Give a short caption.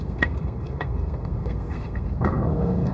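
Cats eating from a dish, with a few sharp clicks of chewing over a steady low background rumble.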